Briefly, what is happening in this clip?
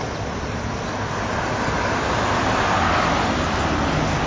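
RipStik caster board's wheels rolling over asphalt: a steady rough rolling noise that swells and fades as the board passes.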